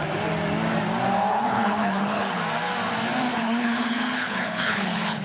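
Several autocross cars' engines running hard on a dirt track, their pitches rising and falling as the drivers accelerate and lift off, with a brief rush of noise near the end.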